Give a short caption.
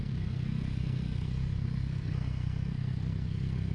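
Yamaha Tracer 9 GT's three-cylinder engine running as the motorcycle slows to a stop and idles steadily.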